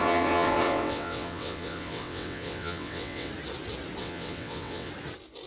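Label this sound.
toy train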